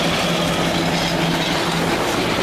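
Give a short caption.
Vintage tram running past on street rails: a steady rumble of wheels on track.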